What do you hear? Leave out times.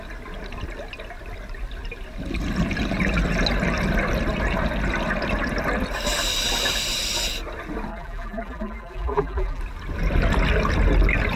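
Scuba diver breathing through a regulator underwater.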